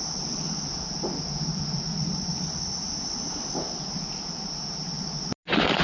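A steady, faint chorus of summer insects, one unbroken high-pitched buzz. About five and a half seconds in it cuts off abruptly and louder footsteps through leaf litter and brush begin.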